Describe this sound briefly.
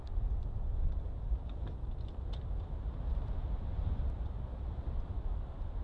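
Wind buffeting an outdoor nest-cam microphone: a loud, uneven low rumble, with a few faint clicks scattered through it.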